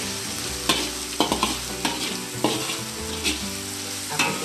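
Minced shallots and garlic sizzling in hot oil in a wok, stirred with a spatula that scrapes and knocks against the pan in irregular clicks. The aromatics are being sautéed over high heat until fragrant and starting to brown.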